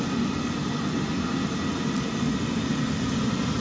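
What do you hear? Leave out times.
Steady low roar of a commercial gas wok burner under a black wok of stir-frying vegetables.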